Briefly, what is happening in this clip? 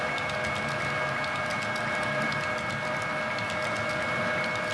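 HO-scale model coal hopper cars rolling past on the track: a steady clatter of small wheels with many fine clicks, over a steady high whine.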